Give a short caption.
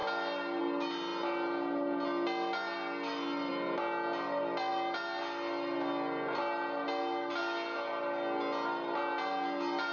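Full peal of five swinging church bells cast by Rüetschi of Aarau, tuned d', f', g', b-flat' and c''. They strike over one another in an irregular, unbroken ringing as they call to a service.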